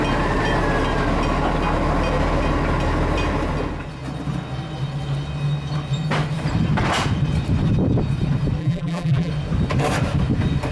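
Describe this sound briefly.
Railway wagons' steel wheels squealing on a curve as a slow train rolls past, with high squeal tones that come and go and the clatter of wheels over the track.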